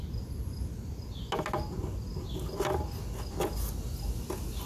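Hard plastic clicks and knocks from handling a bulb socket in the back of a 3rd-gen Dodge Durango tail lamp housing: a quick run of clicks about one and a half seconds in, then three single clicks under a second apart. Crickets chirp faintly behind them.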